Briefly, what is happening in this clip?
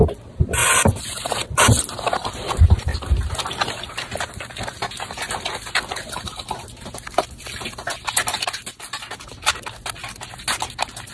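Hands rubbing and lathering soap.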